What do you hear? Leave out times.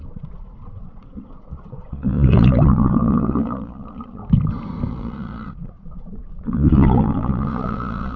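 A diver breathing through dive gear.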